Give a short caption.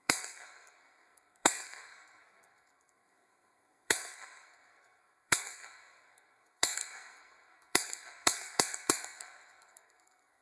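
A scoped rifle fired about fifteen times, each shot trailing off in an echo.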